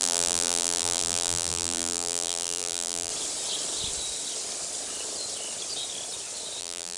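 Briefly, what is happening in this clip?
Outdoor ambience.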